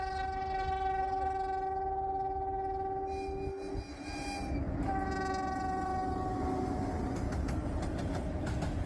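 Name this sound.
freight train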